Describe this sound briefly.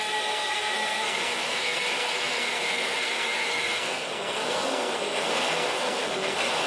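Corded electric drill running at low speed, its motor whining steadily as the bit cuts down through a Model T Ford engine's valve guide by way of the lifter bore, to bring the guide in line.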